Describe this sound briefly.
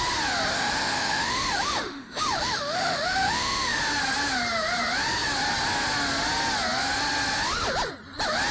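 Brushless motors and ducted propellers of a GEPRC Cinelog 35 cinewhoop drone, heard from its onboard camera. They spin steadily at idle with a constant whine while it sits on the floor.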